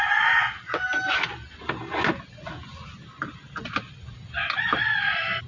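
A rooster crowing twice, each crow about a second long and about five seconds apart, with a few light clicks and one sharp tap between them.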